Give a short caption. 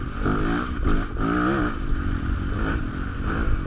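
Yamaha dirt bike engine running under way, its pitch rising and falling as the rider works the throttle and gears.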